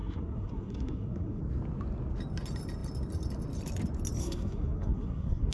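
Metal carabiners and rings on a cord jangling and clinking as they are handled, starting about two and a half seconds in, with a few sharp clicks near the end. A steady low rumble runs underneath.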